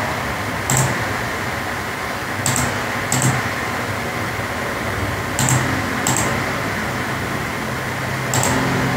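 Computer mouse clicking: about seven faint, sharp clicks, several in close pairs, over a faint steady room hum.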